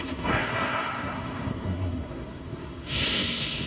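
A woman taking a slow, deep conscious breath: a long, soft in-breath, then a louder, shorter breath out about three seconds in.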